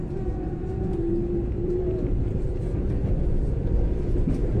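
Keikyu electric train running, heard from inside the car: a low rumble of wheels on rail with a steady motor whine, growing louder as the train gathers speed.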